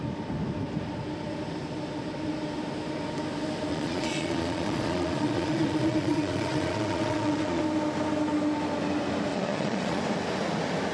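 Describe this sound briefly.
A diesel locomotive hauling a freight train passes close by.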